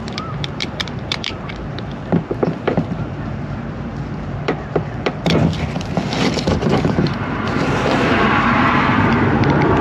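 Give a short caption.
Irregular sharp clicks and snaps of hand cutters and plastic parts as the rubber wiring grommet is cut open for the trailer harness.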